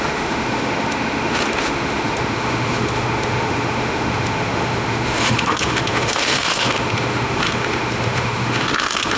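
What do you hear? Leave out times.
Plastic component bags crinkling in short bursts as they are handled and opened.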